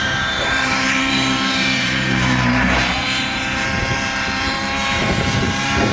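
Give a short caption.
Engine of a radio-controlled model aircraft running steadily as the model makes repeated low passes, its pitch dropping each time it goes by.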